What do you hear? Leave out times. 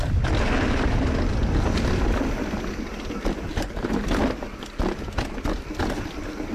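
Mountain bike riding downhill on a dirt trail: tyres rolling over dirt and leaves, with wind buffeting the microphone as a heavy rumble.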